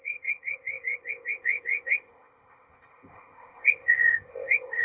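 High whistling: a quick run of about ten short rising chirps, then, after a pause, two two-part whistles, each a short rise followed by a held, slightly falling note.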